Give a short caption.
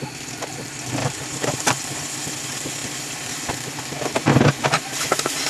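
A spatula stirring and scraping in a blackened karahi of frying onions with ginger and garlic paste: scattered sharp scrapes and knocks against the pan.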